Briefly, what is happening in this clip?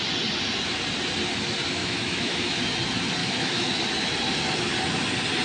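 3-axis CNC router running: a loud, steady machine whir, with a few faint tones that come and go.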